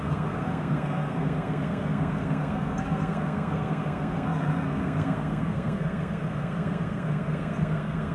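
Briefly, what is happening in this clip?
Steady running noise inside a Sapporo subway Tozai Line 8000-series car on its rubber tyres: a continuous low rumble and hum.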